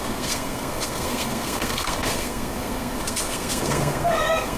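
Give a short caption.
Scattered light clicks and ticks.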